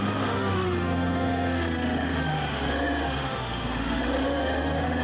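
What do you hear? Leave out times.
Caterpillar D6R XL bulldozer's diesel engine running steadily as the dozer works its blade through loose dirt.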